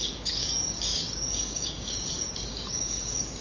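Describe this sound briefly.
Insect and bird chorus.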